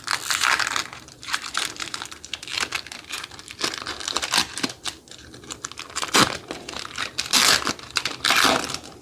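Foil trading-card booster pack wrapper crinkling and tearing as it is opened by hand, with the loudest rips twice near the end, about a second apart.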